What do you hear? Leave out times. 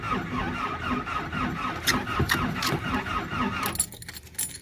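Nissan 720 pickup's engine cranking on the starter without catching in a failed cold start, heard from inside the cab.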